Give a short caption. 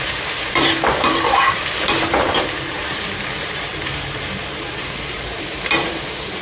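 Metal slotted ladle scraping and knocking against a metal kadai as chopped vegetables are stir-fried, over a steady light sizzle.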